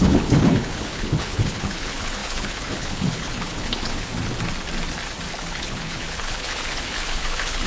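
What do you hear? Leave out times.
Steady rain hissing.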